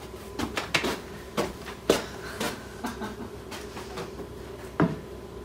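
Scattered light knocks and rustles from someone moving about a room, over a faint steady hum.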